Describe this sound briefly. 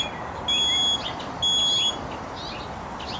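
Smoke alarm sounding.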